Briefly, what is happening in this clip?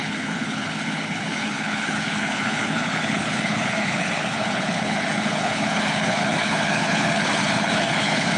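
Passenger hovercraft's engines and ducted propellers running loudly and steadily with a deep hum.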